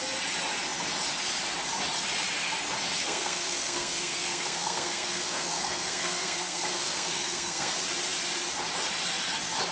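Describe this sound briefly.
Carbonated soft-drink bottling line running: a loud, steady hiss with light clicking and clatter from the rotary filler, capper and PET bottles on the conveyor.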